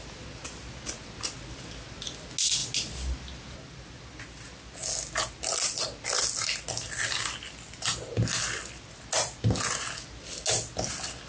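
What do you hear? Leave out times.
Slime loaded with glitter, sequins and beads being folded and kneaded by hand.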